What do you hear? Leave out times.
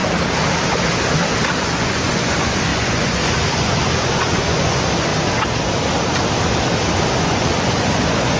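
Loud, steady rush of water.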